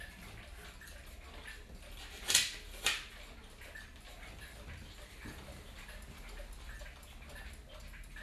Bad Orb, Uhrmacher Wunderlich - Three o'clock
Mr. Wunderlich has quite a small shop with a lot of clocks, all ticking. Three o'clock is anounced several times. Binaural recording.
Bad Orb, Germany, 26 November 2016